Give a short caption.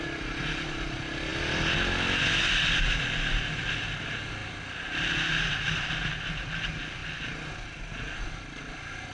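Dirt bike engine running as the bike rides a dirt trail.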